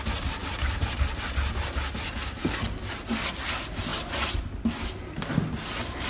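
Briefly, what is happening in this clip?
Rapid back-and-forth scrubbing of a wet macrocarpa bench with a hand scrubber, lifting off the grey weathered surface.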